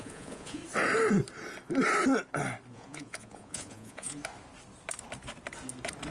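Two short, loud vocal sounds from a person about a second apart, followed by light scattered clicks and ticks of hands working the plastic pad mount and housing of a Festool Rotex RO150 sander.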